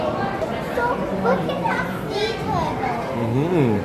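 Background chatter of children's and other visitors' voices, with no distinct words.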